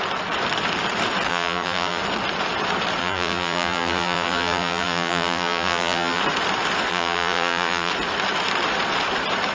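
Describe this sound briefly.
Heavy rain falling steadily on a kei van's roof and windscreen, heard from inside the cabin while driving on a flooded road, with tyre noise from the wet surface mixed in.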